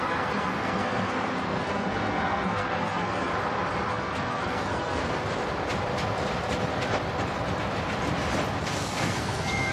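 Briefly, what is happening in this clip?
Freight train hauled by EF-class electric locomotives rolling past.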